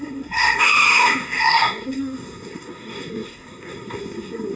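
Pigeons cooing steadily in a hall of show cages, with a rooster crowing loudly about half a second in, its crow lasting about a second and a half.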